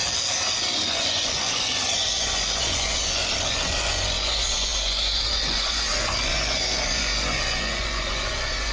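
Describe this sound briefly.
A power tool running steadily: a loud, even hiss over a low, wavering hum.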